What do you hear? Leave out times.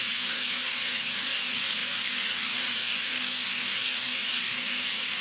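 Long HO scale model freight train with metal wheelsets rolling around a nickel silver track helix: a steady rushing hiss of many wheels on the rails, with a steady low hum underneath.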